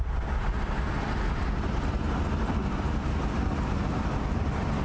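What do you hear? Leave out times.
Inside the cabin of a BMW M2 driving at highway speed: a steady engine drone from its turbocharged inline-six under road and tyre rumble.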